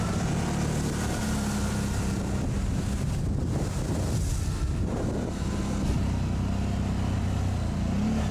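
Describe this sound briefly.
ATV (quad bike) engine running while riding, its pitch shifting up and down several times with the throttle.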